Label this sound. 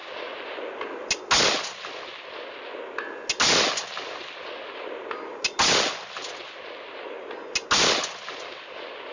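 rifle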